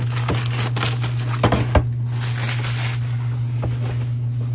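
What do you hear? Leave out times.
Cardboard trading-card hobby box being handled and opened: crinkling and rustling with scrapes and several sharp taps and clicks, over a steady low hum.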